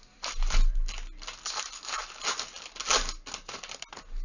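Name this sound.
card pack wrapper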